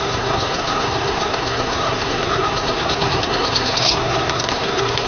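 A small machine running steadily with a rattling, even hum. A short sharp noise comes about four seconds in.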